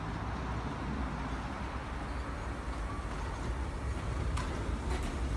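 R32 subway train running past, a steady low rumble of wheels and motors that grows louder, with a few wheel clicks over rail joints near the end.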